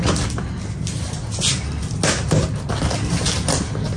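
Cardboard box being handled while its packing-tape seam is worked open: light scrapes and taps on the cardboard, with two sharp knocks in quick succession about two seconds in.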